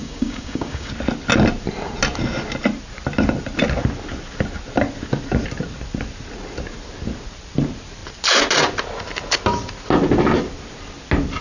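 Hands handling a rocket's shock cord and fabric parachute protector on a cutting mat: soft rustles and rubbing, with two short, loud rasps close together about eight and a half seconds in.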